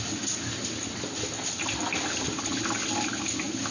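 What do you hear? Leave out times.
Vestel drip coffee maker with built-in grinder running a water-only rinse cycle: hot water gurgling and dripping through into the carafe as it steams, a steady sound with scattered small pops and clicks.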